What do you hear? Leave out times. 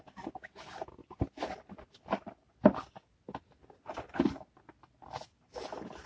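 The zipper of a Zhiyun Smooth Q gimbal's hard-shell carrying case being unzipped in a run of pulls around the case.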